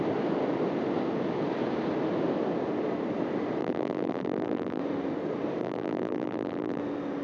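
Honda CBR250 motorcycle riding along, its engine under a heavy steady rush of wind and road noise. A steady engine note comes through from about halfway, and the overall sound eases off slowly near the end as the bike slows.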